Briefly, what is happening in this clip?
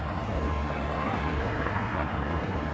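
Four-engined jet airliner on landing approach passing low overhead. Its engine noise swells steadily with a high whine, is loudest as it passes overhead.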